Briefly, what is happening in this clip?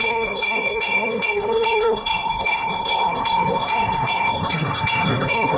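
Temple bells ringing continuously in a fast, even beat during an aarti.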